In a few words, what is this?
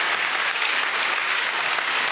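applause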